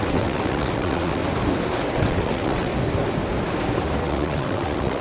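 Steady rush of water flowing through a dam spillway, with a low rumble of wind on the microphone.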